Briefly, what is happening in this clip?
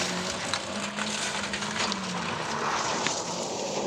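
Citroën DS3's engine revving up and down repeatedly as the car slides in circles on loose gravel, over a steady hiss of tyres spraying gravel.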